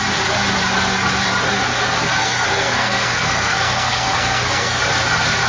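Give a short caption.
Single-disc rotary floor buffer running steadily, its pad buffing over a cotton rag on a hardwax-oiled hardwood floor: the final buff that wipes the excess oil off.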